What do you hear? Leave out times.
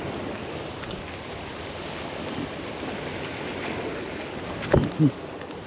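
Sea washing against the rocks of a breakwater, a steady rush of water.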